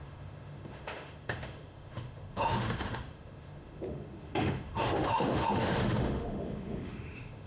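Sewing machine stitching piping onto a fabric scrub-cap piece in two bursts: a short run, then a longer one of about a second and a half, after a few light clicks.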